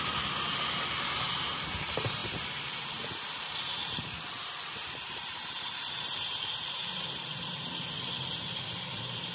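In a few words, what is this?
angle grinder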